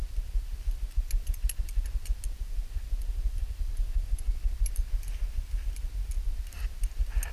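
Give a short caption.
A dog's metal ID tags clinking lightly against a chest-mounted action camera, over a low rumble of handling noise as the dog moves against the harness.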